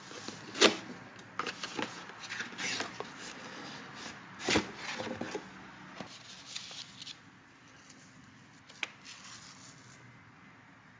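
Cardboard cake box being handled and the cake on its board slid out, with sharp knocks and scrapes, the loudest about a half and four and a half seconds in. This is followed by quieter crinkling as the ribbon and the clear plastic cake wrap come off.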